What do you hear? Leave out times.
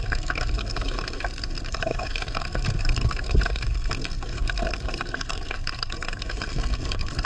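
Underwater ambience on a coral reef: a dense, steady crackle of tiny clicks over rushing water noise.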